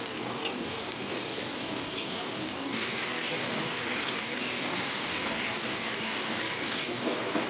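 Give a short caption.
Hamburger-steak patties sizzling in oil on a flat-top griddle.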